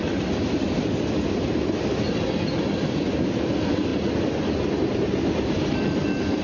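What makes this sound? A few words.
freight train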